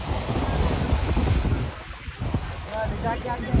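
Wind buffeting the microphone over the wash of the sea, with faint voices of people around near the end.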